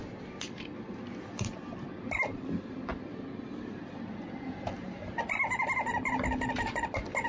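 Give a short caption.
Cockatoo at play: a few sharp taps.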